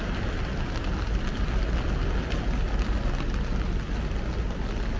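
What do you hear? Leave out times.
Steady rush of heavy rain, with a constant low rumble underneath.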